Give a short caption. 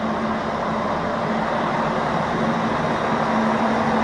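ODEG Stadler Regio-Shuttle diesel railcar running past on the station track.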